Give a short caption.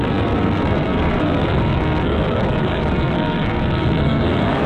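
Radio-controlled model aircraft's motor and propeller running with a steady whine under loud rushing air noise, heard from a camera riding on the model.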